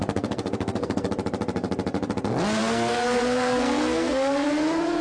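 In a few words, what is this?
motorcycle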